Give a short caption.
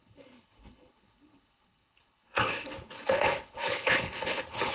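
Kitchen knife cutting red bell pepper on a wooden cutting board. It comes in runs of quick strokes with short silent gaps between them, and later in spaced single chops.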